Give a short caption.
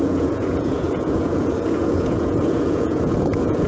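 Riding noise of a Giant Cross City 2 hybrid bicycle heard through a bike-mounted action camera: steady tyre and wind rumble, with a few sharp rattling clicks as it goes over the road.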